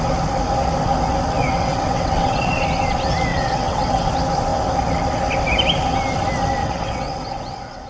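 Forest ambience: a steady insect drone with short bird chirps and falling whistles scattered over it, a cluster of chirps about five and a half seconds in, fading out near the end.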